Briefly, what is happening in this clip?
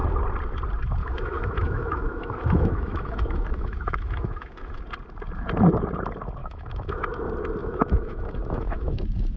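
Muffled, steady water noise recorded with the camera submerged while snorkeling: gurgling and rushing of sea water against the housing.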